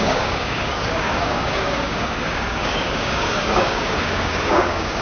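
Modified-class electric touring RC cars running laps, their brushless motors whining up and down over a steady outdoor rumble, with two short, louder passes about four and five seconds in.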